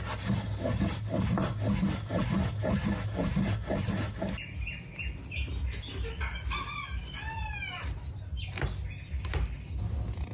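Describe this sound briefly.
Chickens.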